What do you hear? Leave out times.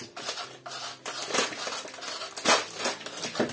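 Cheese being grated on a small metal box grater.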